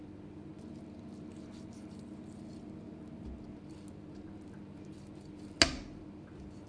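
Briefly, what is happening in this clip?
Long kitchen knife working a boiled octopus tentacle on a plastic cutting board.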